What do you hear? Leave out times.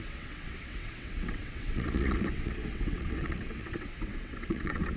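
Busy city street ambience.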